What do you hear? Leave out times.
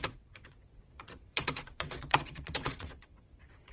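Typing on a computer keyboard, a quick patter of key clicks.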